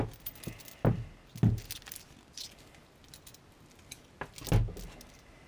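Handling noise of a plastic inspection-camera handset and its cable on a wooden workbench: several separate knocks and clatters, the loudest about one and a half seconds in and about four and a half seconds in, with lighter clicks between.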